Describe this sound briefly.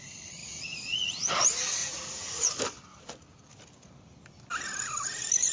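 Electric RC truck's motor whining, its pitch sweeping up and down again and again as the truck speeds up and slows.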